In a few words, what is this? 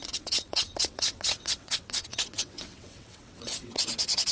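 nail file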